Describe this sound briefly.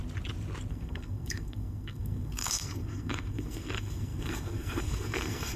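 Close-miked eating sounds.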